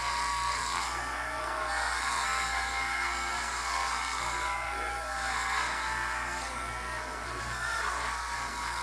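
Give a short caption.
Cordless electric pet clippers running steadily as they cut through a dog's coat: a continuous buzzing hum whose pitch wavers slightly at times.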